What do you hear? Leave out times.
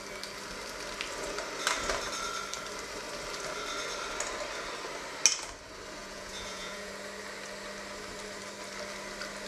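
Handheld electric mixer running steadily, its beaters churning a thick, crumbly mixture in a stainless steel bowl.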